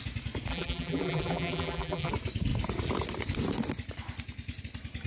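A diesel tubewell engine running steadily, pumping irrigation water, heard as a rapid, even low thudding. A few sharp clicks and knocks sound over it.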